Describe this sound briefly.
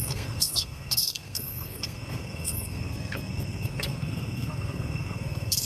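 Newborn long-tailed macaque squealing.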